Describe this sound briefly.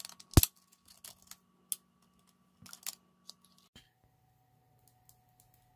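Fingers handling a Flortte makeup pen and its clear plastic case.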